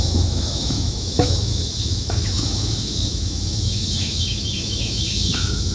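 Summer woodland insects buzzing steadily in a high chorus over a low steady rumble. An aluminium soda can is set down on the table with a light knock about a second in.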